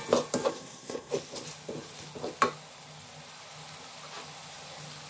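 A wooden spatula scrapes and stirs spice paste in a metal wok, several strokes a second, stopping about two and a half seconds in. After that the paste keeps up a faint steady sizzle as it fries.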